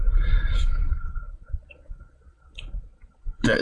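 A pause in a man's talk, filled with faint room tone and a few small, faint clicks. His voice starts again near the end.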